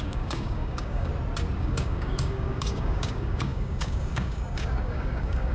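A heavy knife chopping into a young coconut to open its top, a dozen or so sharp knocks at about two a second, over a low traffic rumble.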